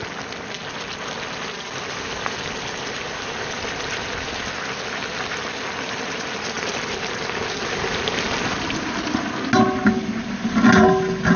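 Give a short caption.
Water poured into a hot iron pan of seared meat and potatoes, hissing and sizzling as it turns to steam, growing slowly louder.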